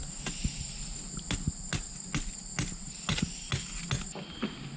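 Machete chopping into green bamboo: about seven sharp strokes in quick succession, starting about a second in, over a steady high insect drone.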